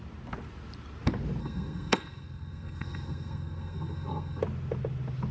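Sharp clacks of a Jeep Wrangler JL's rubber hood latches being unhooked and the hood released, with the two loudest snaps in the first half. A steady low hum sets in partway through and continues under the handling of the hood.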